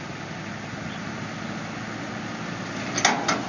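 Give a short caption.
Diesel engines of heavy construction machinery, a Caterpillar 320 tracked excavator and a dump truck, running steadily, with scattered metallic clanks and knocks. The sound is in several takes, each cut off abruptly before the next begins.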